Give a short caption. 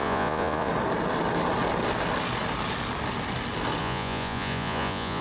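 Oxy-acetylene brazing torch with a small zero tip burning with a steady hiss while a copper refrigerant line on a window air conditioner is brazed. The hiss swells and dips slightly.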